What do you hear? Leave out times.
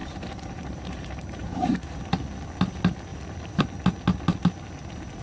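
A bamboo stick stirring thick corn mash in a large metal pot.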